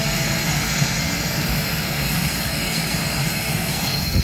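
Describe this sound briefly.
Northrop F-5 jets' twin J85 turbojet engines idling on the ramp.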